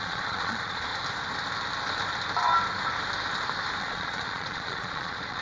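Brown sauce sizzling softly on a warmed cast-iron sizzle plate, a steady fine crackle, with a brief scrape of the metal spoon against the plate about two seconds in.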